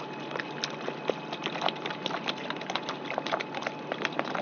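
Water lapping against a boat's hull: a run of irregular small splashes and clicks over a steady hiss.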